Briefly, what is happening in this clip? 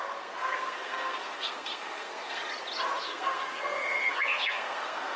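Birds singing and calling: a scatter of short chirps and whistled notes, some sliding up or down.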